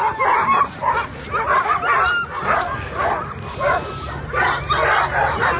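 A team of Alaskan husky sled dogs barking and yipping in harness, many short calls overlapping at once: the excited clamour of dogs waiting to be released at a race start.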